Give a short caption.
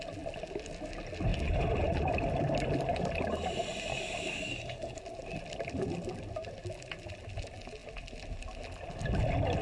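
Scuba diver breathing through a regulator underwater.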